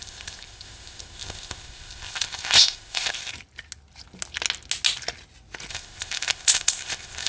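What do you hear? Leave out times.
Blue slime packed with small white foam beads, squeezed and kneaded by hand: an irregular run of crunchy clicks and crackles.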